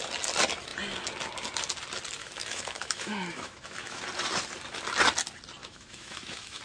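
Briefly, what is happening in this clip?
Package wrapping being opened by hand: irregular crinkling and rustling with some tearing of the wrapping, which is doubled.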